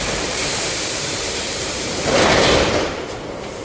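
Metro car doors opening at a station: a sudden pneumatic hiss of released air runs for about two seconds, then a louder rush as the door panels slide open, a little after two seconds in.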